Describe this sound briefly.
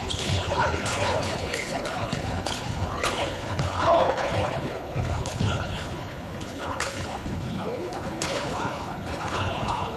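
Badminton play on an indoor court: sharp clicks of rackets hitting the shuttlecock and thuds of footsteps on the court floor, with voices in the background.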